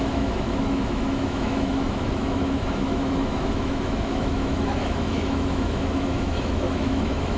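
Metro train running along an elevated track, heard from inside the coach: a steady rumble of wheels on rail with a steady low hum.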